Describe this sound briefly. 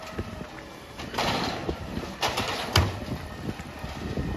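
CNG Peterbilt Amrep automated side-loader garbage truck running while its arm tips a cart into the hopper. Trash rattles down.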